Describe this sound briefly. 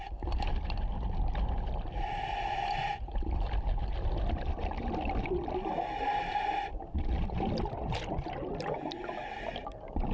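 A diver breathing underwater through a demand regulator.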